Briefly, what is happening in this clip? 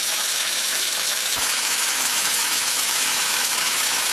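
Robotic arc welding.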